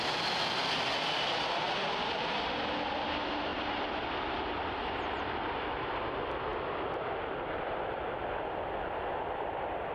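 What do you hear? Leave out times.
Boeing C-17 Globemaster III's four Pratt & Whitney F117 turbofan jet engines on landing approach.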